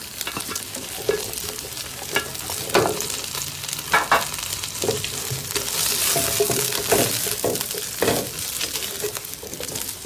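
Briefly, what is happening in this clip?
Deep-fried chicken wings sizzling in hot oil in a nonstick wok as they are stir-fried with ginger and garlic, with repeated scrapes and knocks of the spatula against the pan.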